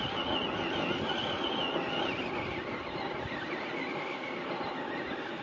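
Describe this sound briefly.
Radio-controlled car's electric motor whining as it runs.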